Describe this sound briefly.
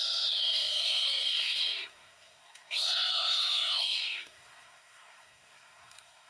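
A kitten meowing loudly up at a person: a short, softer meow.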